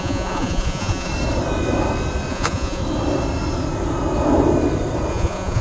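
Radio-controlled model airplane's engine running in the distance, a thin steady whine that steps down in pitch a couple of times, over wind rumble on the microphone. A single sharp click about two and a half seconds in.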